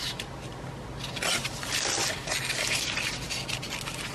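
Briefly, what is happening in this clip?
White paper being torn against a plastic deckle-edge tear ruler.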